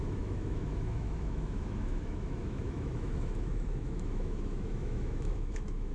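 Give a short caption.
A 4x4 driving on a dirt track: a steady rumble of engine and tyres from the moving vehicle, with a few faint rattles.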